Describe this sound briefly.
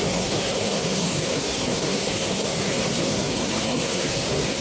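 Fast, turbulent water rushing below an open weir sluice gate.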